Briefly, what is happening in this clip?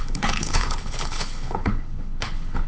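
Hands handling and tearing open a cardboard Upper Deck Clear Cut hockey card box: irregular rustling, light clicks and taps of cardboard.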